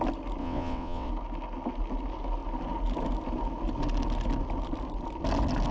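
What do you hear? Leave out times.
Mountain-bike riding noise on a dirt forest track: a steady rumble and rattle from the tyres and bike.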